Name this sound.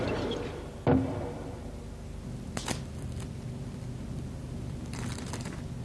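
knock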